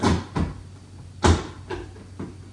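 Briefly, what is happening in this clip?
Plastic clicks and knocks from a bottle being handled and locked into a SodaStream carbonator, a few of them sharp clacks.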